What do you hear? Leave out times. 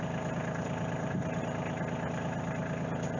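Diesel engine of a piece of heavy equipment idling steadily.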